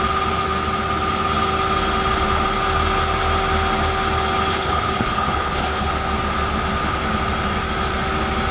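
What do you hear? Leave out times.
Band sawmill running idle, not cutting: a steady machine hum with several constant whining tones.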